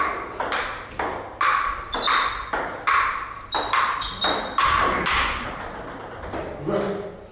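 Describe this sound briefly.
Table tennis ball clicking back and forth between paddles and table in several rallies separated by short pauses.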